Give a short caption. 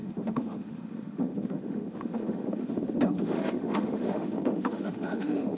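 Water splashing and lapping against a small paddled boat's hull, with wind buffeting the microphone and scattered light knocks against the boat.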